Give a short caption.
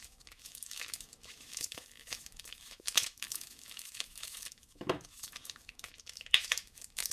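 Crinkling and tearing of the clear plastic packaging on a lollipop-and-sherbet-powder candy cup as it is picked open by hand: scattered crackles and clicks.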